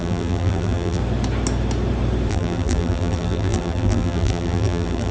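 Steady low hum with a dozen or so faint light ticks at uneven intervals: small handling clinks of a metal measuring spoon and spice container as ground ginger is levelled.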